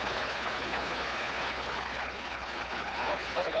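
A large audience applauding and laughing, a dense, steady patter in an old archival recording. A man's voice begins speaking near the end.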